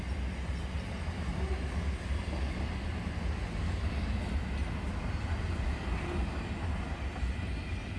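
Double-stacked container freight train rolling past, its wagons making a steady low rumble.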